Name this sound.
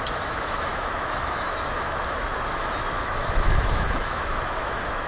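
outdoor ambience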